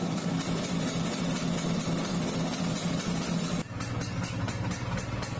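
Classic Vespa scooter's two-stroke single-cylinder engine idling with a steady, even beat. About four seconds in it cuts abruptly to another idling engine with a slightly different tone.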